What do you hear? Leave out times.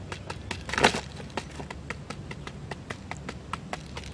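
A quail pecking at bait on a cardboard platform.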